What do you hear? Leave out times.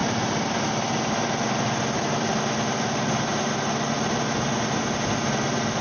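Large diesel engine of a Morbark 40/36 whole-tree chipper running steadily at an even speed, with no revving or change in pitch.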